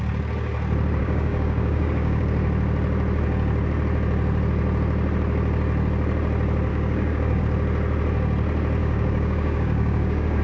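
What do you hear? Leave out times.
Farm tractor's diesel engine running steadily while pulling a cultivator, heard from the driver's seat.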